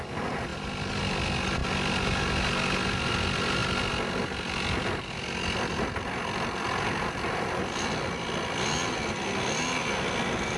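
Small model-airplane engine and propeller running on the ground, its pitch wavering up and down a little past two-thirds of the way through.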